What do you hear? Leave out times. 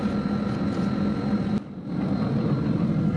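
Paint disperser (high-speed mixer) motor running steadily, its spinning shaft churning thick white distemper in a drum as powder is added.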